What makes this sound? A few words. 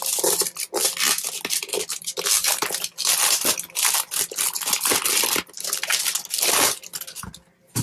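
plastic bag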